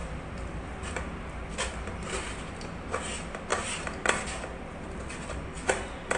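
A steel spoon pressing and scraping boiled potato through a fine stainless steel mesh flour sieve, with scattered light clicks of spoon on metal.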